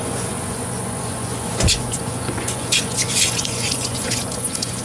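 Water dripping and leaking from an RV inline water filter as it is unscrewed from a spigot's threaded fitting, with a plastic-on-brass thump about two seconds in and a few light clicks of handling after it.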